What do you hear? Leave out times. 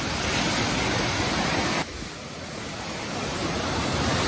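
Sea surf breaking and washing onto a pebble beach, mixed with wind buffeting the microphone.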